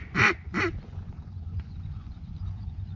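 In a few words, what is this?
duck call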